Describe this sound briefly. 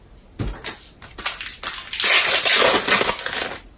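Foil wrapper of a Panini NBA Hoops trading-card pack crinkling as it is torn open. After a few faint clicks.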